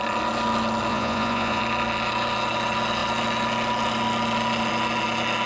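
Bowl gouge being ground on the fine stone of a bench grinder running at low speed: a loud, steady grinding hiss over the grinder motor's hum, starting abruptly.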